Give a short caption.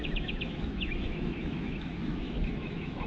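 Wind rumbling steadily on the microphone.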